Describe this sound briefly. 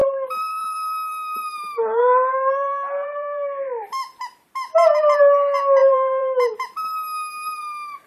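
Husky howling in long, arching notes along with a steady, high-pitched squeal from her toy ball, the two taking turns and overlapping.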